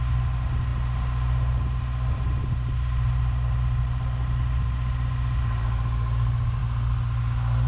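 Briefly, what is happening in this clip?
John Deere 270 skid steer's diesel engine idling with a steady, unchanging low drone.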